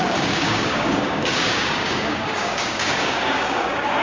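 Ball hockey play on a plastic tile court: thuds and taps of sticks, ball and feet, in several noisy surges, with voices in the background.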